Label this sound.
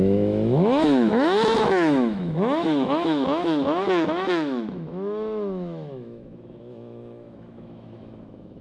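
motorcycle exhaust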